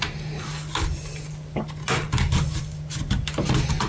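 Plastic retaining clips of a Dell Inspiron 15 5567's bottom case clicking loose one after another as a spudger is slid along the seam between the keyboard deck and the bottom shell. A string of short, sharp clicks, the loudest about two seconds in.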